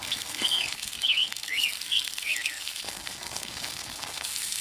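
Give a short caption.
Wood fire crackling steadily under roasting green peppers.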